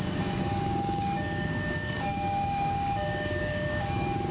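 Railway level-crossing warning alarm sounding a steady two-tone signal, a higher and a lower tone alternating about once a second, which warns that a train is coming. Under it runs a continuous low rumble of engines and traffic.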